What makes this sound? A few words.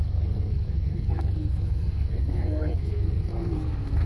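car engine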